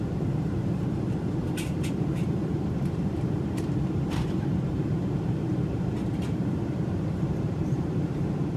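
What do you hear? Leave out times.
Steady cabin noise of a Boeing 777-200ER climbing out after takeoff, heard from a window seat over the wing: an even, low rumble of engine and airflow, with a few faint ticks.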